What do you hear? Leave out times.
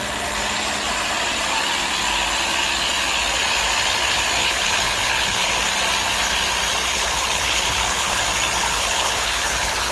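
DYK 1100 W angle grinder running steadily while submerged in a bucket of water, its motor whine mixed with churning, spraying water.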